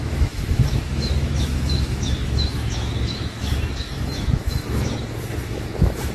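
A small songbird sings a series of about a dozen short, high, falling notes, about three a second, which stop about four and a half seconds in. A low, steady rumble runs underneath.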